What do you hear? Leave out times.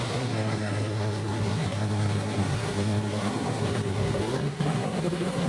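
Chevrolet big-block V8 of a rock bouncer buggy running hard under load on a rocky hill climb.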